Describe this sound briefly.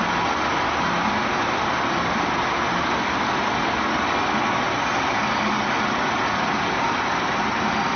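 Howa Strong2000 engine lathe test-running: a steady, even mechanical whir from the headstock and feed drive.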